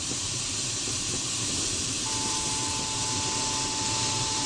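Steady rushing hiss of airflow around an LS-4 glider's cockpit canopy in cruise flight, with a low rumble underneath. A single steady tone comes in a little over two seconds in and holds.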